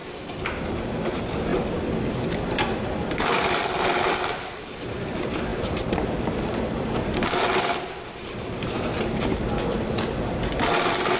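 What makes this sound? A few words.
currency counter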